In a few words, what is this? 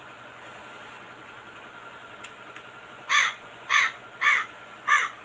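crow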